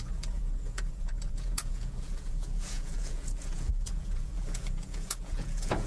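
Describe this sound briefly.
Powerboat engines idling with a steady low rumble, with scattered clicks and knocks from inside the race boat's cockpit.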